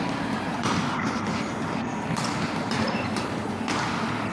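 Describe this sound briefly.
Badminton singles rally.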